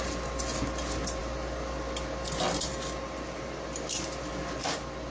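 Metal tongs clicking and scraping against the wire-mesh rack of an air fryer oven as breaded pork cutlets are moved around. There are a few sharp clicks, the loudest near the end, over a steady hum.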